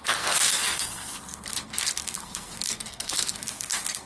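Clear plastic protective film crinkling and crackling as it is peeled back off the sticky glue of a diamond painting canvas, the film catching where it is stuck to the glue. A louder stretch of crinkling comes about half a second in, then scattered crackles.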